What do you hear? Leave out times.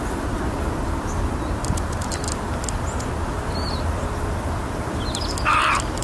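Steady low outdoor background noise with a few faint ticks and a small chirp.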